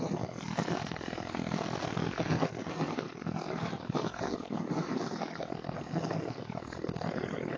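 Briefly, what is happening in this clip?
A car cruising at highway speed, heard from the cabin: a steady low engine drone under continuous road and wind noise.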